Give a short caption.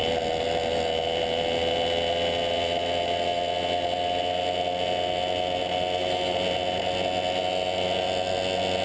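The two-stroke engine of a 1971 Tunturi Maxi moped running steadily while riding, heard up close from the moped itself.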